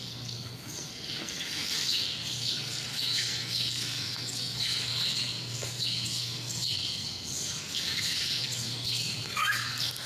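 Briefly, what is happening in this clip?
Many small birds chirping and twittering continuously, with the calls overlapping. A low steady hum runs underneath and breaks off a few times.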